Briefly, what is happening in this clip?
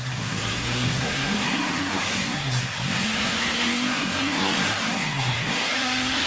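BMW R1200 GS boxer-twin engine running through a Zard carbon slip-on silencer with its dB killer removed, the rear wheel spinning on a dyno.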